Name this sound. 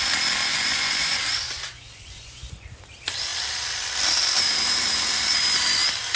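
pole saw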